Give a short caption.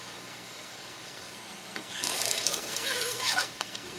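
A burst of rustling.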